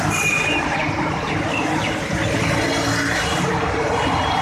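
Road traffic noise: a steady rumble of passing vehicles.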